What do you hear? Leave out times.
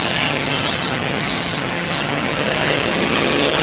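Steady road traffic.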